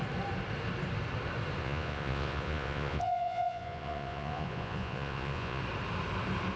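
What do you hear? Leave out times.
Diesel locomotive approaching with its train, a steady low rumble.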